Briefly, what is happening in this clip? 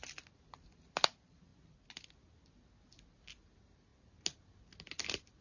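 Strip of thin plastic bags of square resin drills being handled: scattered clicks and short bursts of crinkling plastic.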